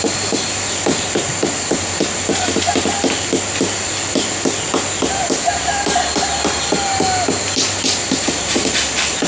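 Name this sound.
mallet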